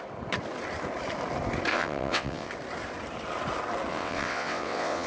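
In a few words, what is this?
skateboard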